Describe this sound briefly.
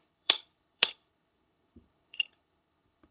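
Hammer tapping a wrist pin out of a two-stroke outboard's piston to free it from the connecting rod.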